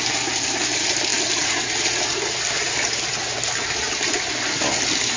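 Water running and splashing steadily through an aquaponics system's tanks and PVC pipes, with a faint low hum beneath.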